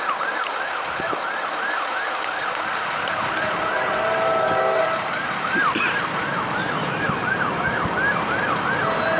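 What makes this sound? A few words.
crossing bell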